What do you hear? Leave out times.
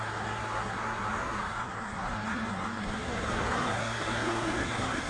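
Brushless electric motor and propeller of a radio-controlled Piper J-3 Cub model running steadily in flight.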